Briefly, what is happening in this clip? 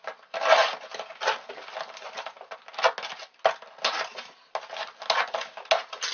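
Scissors cutting through the packing tape on a cardboard box and the box flaps being pulled open: a run of irregular scraping, ripping and clicking noises.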